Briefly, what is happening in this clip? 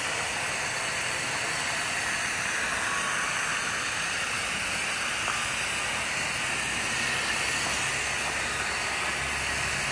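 Steady hiss of a hose-end spray nozzle misting liquid fertilizer over trays of succulents.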